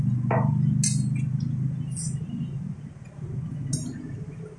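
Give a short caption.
A spoon clinking against metal dinner plates several times, short sharp chinks, over a steady low hum.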